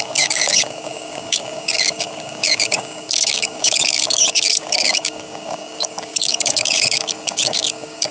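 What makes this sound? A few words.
drawing stylus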